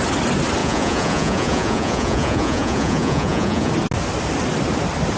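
Rough sea surf breaking and washing up a beach, a steady rush of noise, cutting out for an instant about three and a half seconds in.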